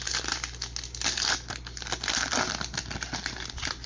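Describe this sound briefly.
A trading-card pack's wrapper being torn open and crinkled by hand.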